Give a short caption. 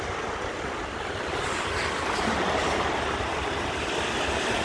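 Small, calm sea waves washing onto a sandy beach.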